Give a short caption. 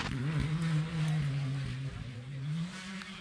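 Rally car's engine at high revs on a gravel stage, the pitch falling and rising several times as it slides through a bend close by.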